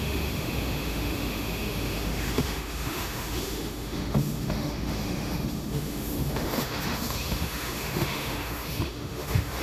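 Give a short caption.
Vacuum cleaner running right at the microphone while its nozzle works over car upholstery.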